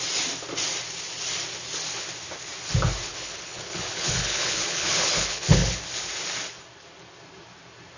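Thin plastic shopping bags rustling and crinkling as they are handled, with three dull thumps as bags are set down on the counter; it goes much quieter about six and a half seconds in.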